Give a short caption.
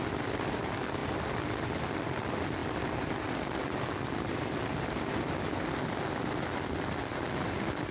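Heavy rain pouring down on a road and trees, a steady even hiss of rain with no breaks.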